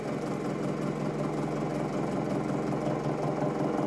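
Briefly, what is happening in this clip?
Sieg SX3.5 milling machine with a face end mill cutting a metal block: a steady motor hum under the rapid chatter of the cutter's teeth.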